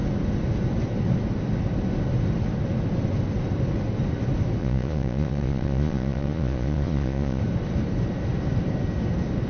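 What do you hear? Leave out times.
Steady low roar of engine and airflow noise inside the cabin of a Boeing 737-800 airliner in flight, with a few faint steady tones above it.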